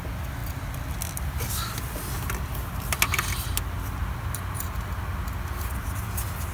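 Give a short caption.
Small scattered clicks and rattles of multimeter test leads and probes being handled and fitted to a wiring connector, over a steady low background rumble.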